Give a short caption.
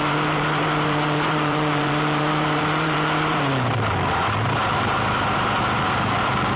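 Motorcycle engine running at steady road speed under a constant rush of wind.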